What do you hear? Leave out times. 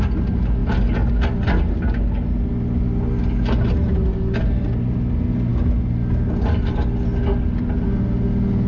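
Diesel engine of a working machine running steadily, with scattered knocks and clanks throughout.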